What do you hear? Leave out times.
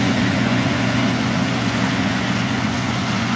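Sugarcane harvester working the cane: a steady engine drone under a broad rushing noise from its cutting and extractor machinery.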